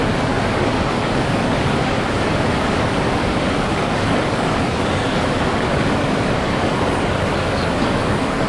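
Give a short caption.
Shenandoah River running fast and high, a steady rushing of water.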